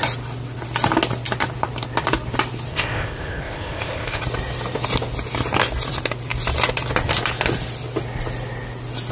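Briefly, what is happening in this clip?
A sheet of paper being folded and creased by hand into a paper airplane: irregular crinkling and rustling with short clicks and taps as the folds are pressed flat on the desk, over a faint steady low hum.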